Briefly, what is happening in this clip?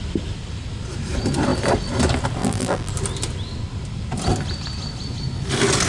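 Caked dirt being scraped and picked by hand out of the rusted inner lip of a Škoda Octavia front fender, giving crumbly scratching and scattered clicks.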